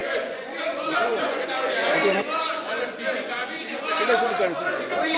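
Many people shouting protest slogans over one another in a large hall, a din of overlapping voices.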